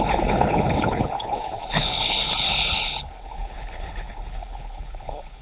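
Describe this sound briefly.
Scuba diver breathing through a regulator underwater.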